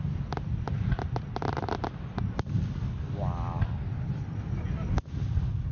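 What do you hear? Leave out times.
Aerial fireworks shells bursting one after another.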